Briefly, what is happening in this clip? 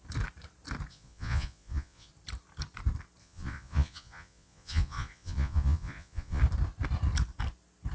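Close-miked chewing and biting of crispy fried chicken.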